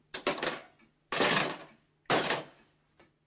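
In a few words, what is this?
toolbox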